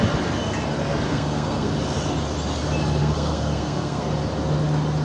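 Small saddle-tank steam locomotives running slowly along harbourside rails, with a low, steady engine hum that comes and goes underneath.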